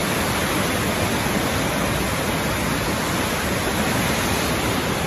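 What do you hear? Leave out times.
Floodwater of a swollen mountain creek rushing through rapids.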